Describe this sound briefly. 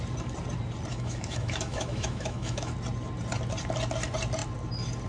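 Wire whisk beating thin waffle batter in a bowl, its wires ticking quickly and unevenly against the bowl's sides.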